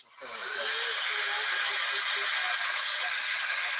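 An electric heat gun switches on with a click and runs steadily, its fan giving an even whooshing hiss as it blows hot air over wet paint on a wooden cutout.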